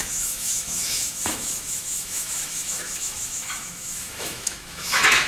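Felt whiteboard eraser wiping marker off a whiteboard: a run of quick back-and-forth rubbing strokes, with one louder, longer stroke near the end.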